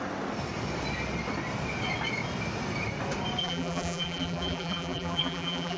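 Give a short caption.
Indian Railways LHB passenger coaches rolling at low speed, heard close to the train: a steady rumble with high, on-and-off squeals from the wheels on the rails.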